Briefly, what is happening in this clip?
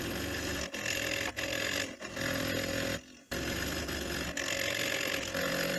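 Small milling machine running and cutting metal with an end mill, in two long stretches, with a quiet gap of small clicks and one sharp knock between them.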